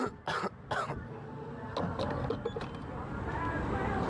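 A person coughs three times in quick succession, about half a second apart, followed about a second later by a few sharp light clicks and taps.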